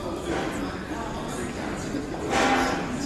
short soundwalk through diy store on christmas eve
the city, the country & me: december 24, 2011
Berlin, Germany, 24 December 2011, 13:10